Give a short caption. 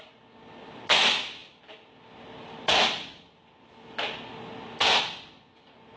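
Baking tray of piped pistachio macaron shells rapped down on the counter.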